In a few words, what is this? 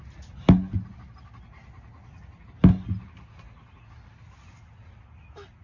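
sledgehammer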